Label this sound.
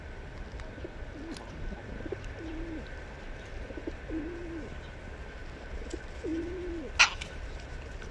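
pigeon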